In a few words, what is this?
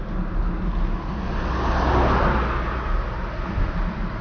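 car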